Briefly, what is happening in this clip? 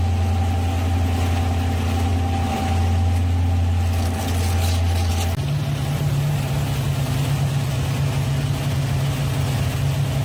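The Carver cruiser's twin gasoline inboard engines running under way, a loud, steady drone.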